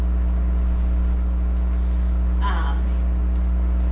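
Loud, steady low electrical hum in the recording's sound, a deep drone with a fainter higher tone above it, typical of mains hum picked up in the audio feed. A voice speaks briefly and faintly a little past halfway.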